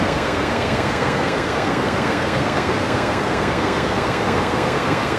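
Whitewater rapids of the Potomac River rushing over rocks: a steady, even rush of water.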